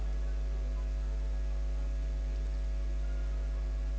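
Steady, loud low electrical mains hum, a deep even buzz, with a faint tick near the end.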